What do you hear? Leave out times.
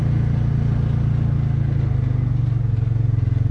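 Side-by-side utility vehicle's engine running as it drives along a rough dirt trail, its note dipping and rising a few times with the throttle.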